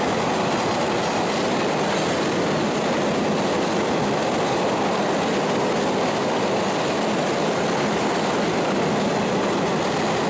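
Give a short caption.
Freight train of double-deck car-carrier wagons rolling past on the near track with a steady clatter and rumble of wheels on rail.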